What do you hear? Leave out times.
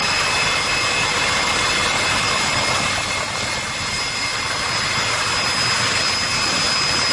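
Helicopter engine and rotor noise heard from inside the cabin: a steady rush with a faint, steady high whine.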